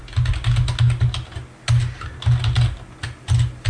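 Typing on a computer keyboard: quick runs of keystrokes separated by short pauses.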